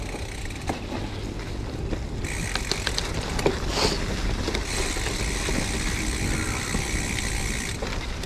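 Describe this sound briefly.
Gravel bike riding over a rough forest track: tyres rolling on dirt and gravel, and the bike rattling with scattered sharp knocks over bumps.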